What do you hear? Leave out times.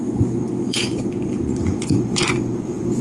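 Lego bricks being handled and pressed together: irregular sharp plastic clicks and light rustling, over a steady low hum.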